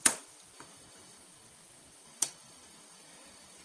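Two sharp mechanical clicks about two seconds apart, the first much louder, from the control mechanism of a Sharp RD-426U cassette recorder as it is switched into play.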